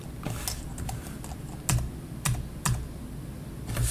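Computer keyboard being typed on: about six faint, unevenly spaced keystrokes entering a short search term.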